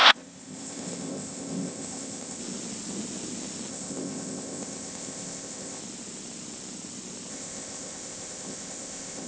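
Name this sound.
aircraft intercom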